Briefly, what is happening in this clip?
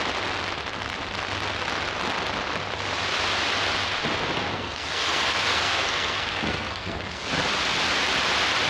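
New Year's fireworks fired from a skyscraper, heard at close range.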